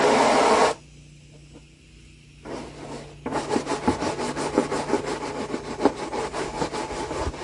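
Water from a garden hose running into a plastic pool, cutting off abruptly about a second in. After a short pause, a scrub brush scrubs the plastic pool in quick, repeated strokes, scouring off green algae with vinegar and water.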